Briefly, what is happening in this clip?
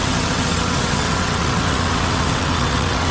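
Wood-Mizer LT35 sawmill's engine running steadily.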